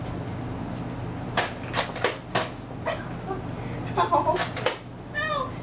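Nerf dart blaster being fired and cocked: sharp plastic clacks in quick succession, four within about a second, then another cluster about two and a half seconds later.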